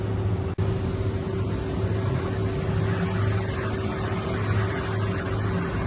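Steady machine-shop hum from running machinery, with a constant mid-pitched tone over a low hum. It cuts in suddenly just after the start and drops out for an instant under a second in.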